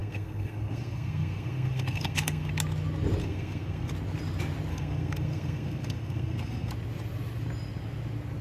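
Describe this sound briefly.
Small plastic and metal clicks and rattles as ignition coil packs and their connectors are handled and pressed back onto the spark plugs of a Mercedes W210 engine, a few sharp clicks standing out.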